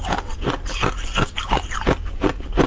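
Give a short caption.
Ice being bitten and crunched between the teeth, close to the microphone: a rapid, continuous run of sharp cracks and grinding crunches as pieces of hard, ridged green ice bars are chewed.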